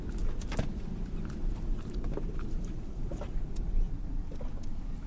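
Wind buffeting the microphone as a steady low rumble, with a few light clicks scattered through it.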